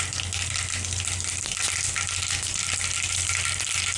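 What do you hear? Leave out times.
Mustard seeds sizzling and crackling in hot oil in a kadhai.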